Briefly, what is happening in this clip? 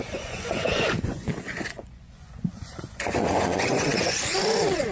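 Brushless electric motor of a Traxxas Bandit RC buggy whining as it throttles up, with its paddle tires churning snow.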